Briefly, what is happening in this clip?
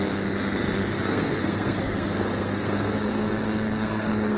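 Electric motor and propeller of a Flite Test Nutball foam RC plane in flight, heard from on board.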